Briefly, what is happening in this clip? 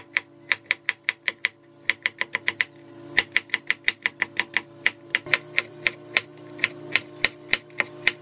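Snap-lock food container and lid clattering against a wooden cutting board.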